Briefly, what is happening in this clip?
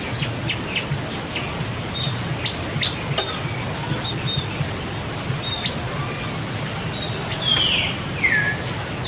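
Short high calls, about seven, each sliding quickly down in pitch, over a steady outdoor background hiss.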